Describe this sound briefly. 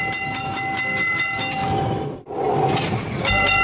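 Electric tram running through street traffic, heard from the driver's cab: a steady rumble and rattle of the car on its rails.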